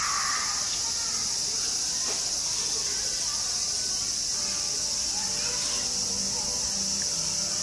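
Steady, high-pitched insect chorus, with a short louder sound in the mid range about half a second in and faint held tones coming in about halfway.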